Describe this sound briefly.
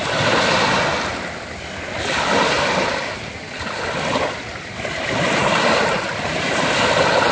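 Small Caspian Sea waves breaking and washing up a beach of fine pebbles and shell grit.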